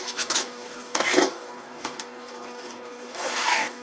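Long metal slotted spoon stirring frying beef mince in an aluminium pot, with a few scraping strokes against the pot, the strongest about a second in and another near the end, over a steady hum.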